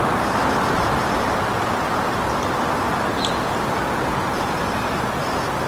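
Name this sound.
ambience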